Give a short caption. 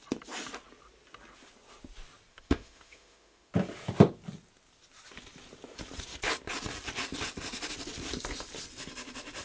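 Gloved hands and a small white plastic device rubbing, scratching and tapping over a leather handbag.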